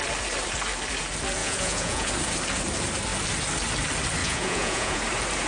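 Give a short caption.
Rain falling steadily on a wet road, an even hiss.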